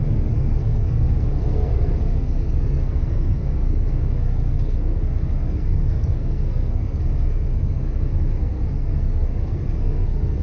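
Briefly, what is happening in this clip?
City bus idling in stopped traffic, heard from the front seat inside the cabin: a steady low engine rumble.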